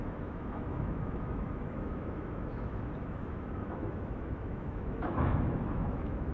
Berlin, Plänterwald, Spree - sunday soundscape
sunday afternoon industrial soundscape, sounds around the heating plant, from accross the river.
(tech note: SD702, audio technica BP4025)
Berlin, Germany, 15 January 2012